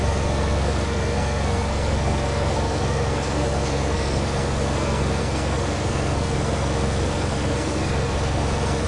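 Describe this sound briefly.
LPG-converted 17 hp GX420-type single-cylinder engine running at a steady speed under load, driving a small rice huller, with the hiss of hulled rice grain pouring through the machine.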